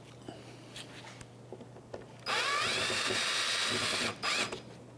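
Cordless drill with a Phillips bit spinning out a plastic bumper clip: about two and a half seconds in, the motor whines up to speed and runs for under two seconds, then stops, followed by a short second burst. Light handling clicks before it.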